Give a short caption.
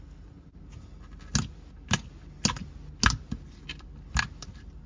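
Slime being squeezed and stretched by hand, giving a run of sharp clicks and pops from trapped air.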